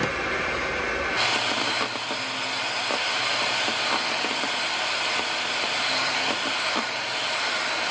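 Electric hand mixer whirring steadily as its twin beaters whip cream in a glass bowl. The motor spins up at the start, and its sound shifts about one and a half seconds in.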